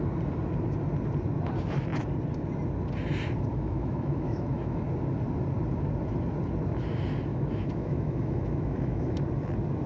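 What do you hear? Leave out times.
Steady cabin noise of a jet airliner in flight: the turbofan engines and rushing air make an even, low drone that holds without change.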